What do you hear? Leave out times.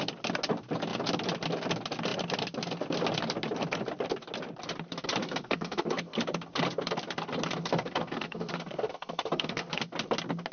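Hail falling: a dense, steady patter of hailstones striking, thick with sharp clicks that keep up without a break.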